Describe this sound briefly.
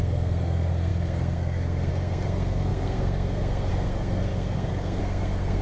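Cessna 150L's four-cylinder Continental O-200 engine and propeller running at low power, heard from inside the cockpit.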